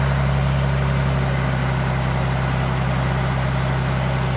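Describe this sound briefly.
Motor grader's big turbocharged diesel engine idling steadily, with a high turbo whistle over the engine note that slides down a little in pitch.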